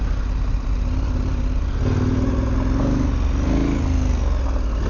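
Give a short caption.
KTM 1290 Super Adventure R's V-twin engine running under way, rising and falling in pitch as the throttle opens and closes.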